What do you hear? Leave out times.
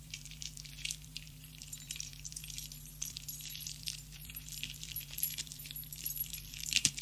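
Metallic jangling and clinking in irregular flurries over a steady electric hum, the quiet noise opening of a lo-fi noise-rock demo track.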